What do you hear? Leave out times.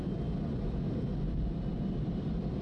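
Automatic tunnel car wash heard from inside the car.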